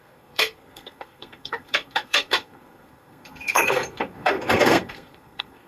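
Steel breaker-panel cover plate being worked with channel-lock pliers to snap out its blank knockout: sharp metallic clicks and clinks, then a longer scraping rattle of the sheet metal about two thirds of the way in.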